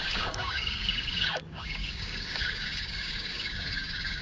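Shimano Sahara 2500 spinning reel being cranked, its gears whirring steadily as line is wound in on a small hooked white perch. The whir dips briefly about one and a half seconds in.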